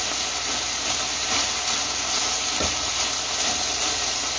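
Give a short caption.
Cubes of beef chuck flap and chopped vegetables sizzling steadily in a stainless steel frying pan, with scattered clicks and scrapes of metal tongs against the pan as the pieces are turned.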